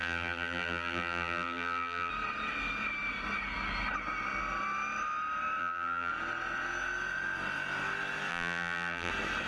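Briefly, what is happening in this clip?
Race car engine heard from inside the cockpit at racing speed.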